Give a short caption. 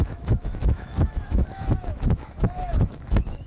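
A voice talking in short bursts over a fast, irregular run of dull thumps.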